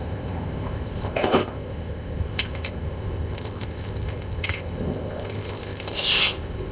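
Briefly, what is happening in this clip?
Scattered short scrapes and clinks of a kitchen utensil working on a hot tawa while chapatis cook, over a steady low hum.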